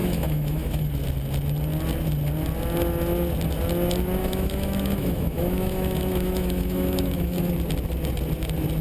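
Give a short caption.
Volkswagen Golf GTI rally car's engine heard from inside the cabin, its revs rising and falling again and again under hard driving.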